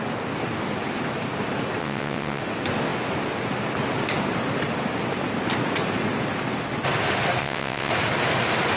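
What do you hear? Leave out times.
Steady rush of a fast-flowing mountain river running over rocks.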